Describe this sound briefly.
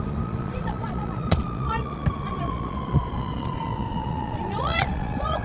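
A siren wailing slowly.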